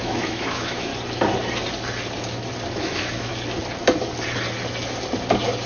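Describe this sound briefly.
Tofu in cream sauce simmering in a frying pan over a gas burner, a steady hiss, with a few sharp clicks of a spatula against the pan.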